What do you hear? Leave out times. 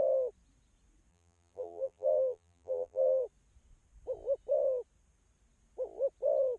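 Spotted dove cooing.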